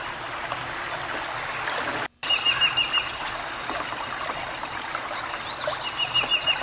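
Wild birds calling outdoors: two rapid trills of short repeated notes, the second a longer one about five and a half seconds in, with a few short higher chirps, over a steady background hiss. The sound drops out briefly about two seconds in.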